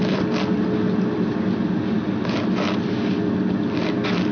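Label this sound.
knife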